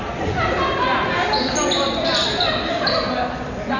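Basketball players' sneakers squeaking on a hardwood gym floor, several short high squeaks in the middle, with players' voices echoing in a large, mostly empty gym.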